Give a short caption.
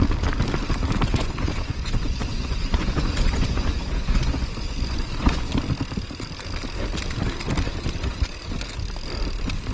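Mountain bike descending a rough trail, heard from an action camera mounted on the rider or bike: a steady rumble of tyres on dirt with frequent sharp knocks and rattles from the bike over roots and rocks.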